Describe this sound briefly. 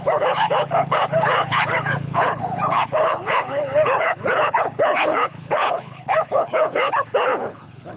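A pack of leashed boar-hunting dogs yelping and barking, many short high calls overlapping.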